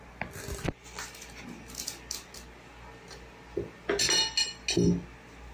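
Knife tapping and clinking against a plate while a cake is cut, with one sharp click about a second in and a few light ticks after it. Two short pitched sounds come about four and five seconds in.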